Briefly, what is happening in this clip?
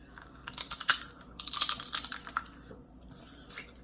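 Crab-leg shell cracking and crunching in the hands: two bursts of dense crackling.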